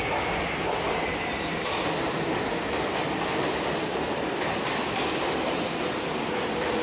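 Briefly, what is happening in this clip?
R142A subway train pulling into the station and slowing to a stop: a loud rumble with wheels clacking over the rail joints, and an electric whine falling in pitch as it slows.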